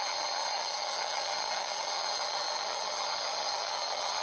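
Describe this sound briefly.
Sound decoder in an HO-scale SD40-2 locomotive model, playing EMD diesel locomotive sound through its small speaker.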